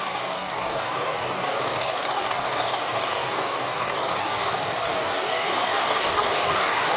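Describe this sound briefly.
A British Rail Class 50 diesel locomotive.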